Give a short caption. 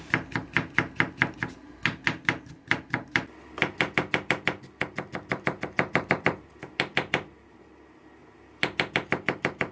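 Chef's knife slicing green peppers into thin rings on a wooden cutting board.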